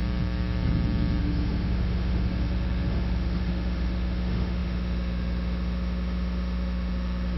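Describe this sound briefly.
Steady electrical mains hum, a low buzz with its overtones.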